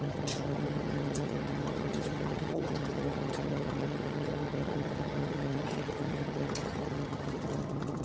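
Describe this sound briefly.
Steady road and engine noise of a double-decker highway bus, heard inside its cabin.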